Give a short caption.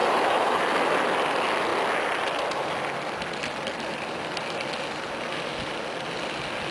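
Garden-railroad train rolling along outdoor track, heard from a microphone riding aboard.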